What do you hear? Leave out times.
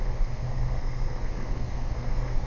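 Beechcraft G58 Baron's twin six-cylinder piston engines and propellers in a steady drone, heard inside the cockpit in the climb.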